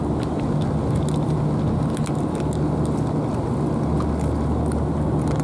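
A cat crunching dry kibble, with short, irregular crunches, over a steady low engine-like hum.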